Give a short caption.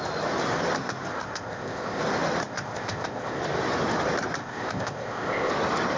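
Miniature railway carriages rolling past close by: a steady rumble of wheels on track, with many sharp clicks as the wheels cross rail joints.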